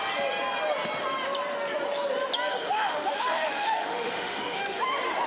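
Basketball being dribbled on a hardwood court during play, a few separate bounces over a steady background of voices from the crowd and players.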